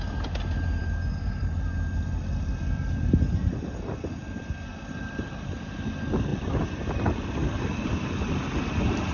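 A 7½-inch gauge ride-on miniature train with a diesel-outline locomotive rolling along the track under a load of passengers: a steady low rumble, with clicking and clattering of wheels on the rails growing more frequent near the end as it comes close.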